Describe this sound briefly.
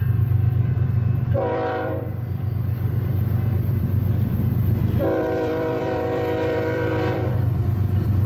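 Air horn of an approaching BNSF freight train's lead locomotive, a GE Evolution-series diesel, sounding a long blast, a short one and another long one, typical of a grade-crossing warning. Under the horn, the diesel locomotives give a steady low rumble that grows louder as the train nears.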